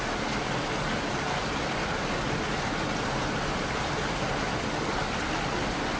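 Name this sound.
rain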